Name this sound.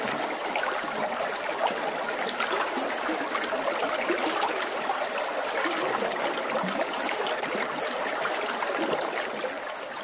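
river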